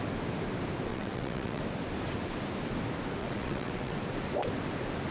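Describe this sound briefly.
A golf ball struck with a fairway wood.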